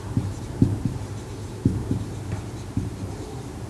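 Felt-tip marker writing on a whiteboard: faint scratching strokes with several light taps of the pen tip against the board.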